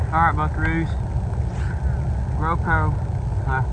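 A person's voice in a few short, indistinct bursts over a steady low rumble.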